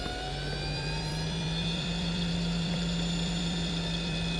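Hitachi DK32CJ-36MC 10,000 rpm SCSI hard drive spinning up: its high whine rises in pitch and levels off about two seconds in, then holds steady at full speed with the bearing noise of a well-worn drive. A low steady hum comes in about half a second in.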